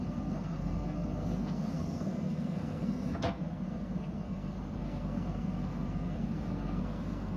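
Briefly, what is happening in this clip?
JCB 3DX backhoe loader's diesel engine running steadily under load while the backhoe digs soil and swings it over to a tipper truck. Three sharp knocks stand out, spaced well apart.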